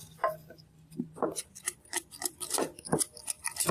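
A knife splitting a short length of bamboo into thin slats, with a run of sharp, irregular cracks and knocks, about one or two a second, as the blade is forced down the grain.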